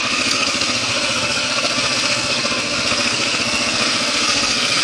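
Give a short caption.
Kawasaki KLR650's single-cylinder four-stroke engine running while riding a dirt track.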